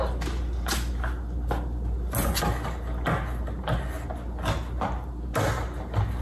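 A plastic paint tray and scissors being handled on a countertop: a series of light clicks and knocks, the loudest a little before the end, over a low steady hum.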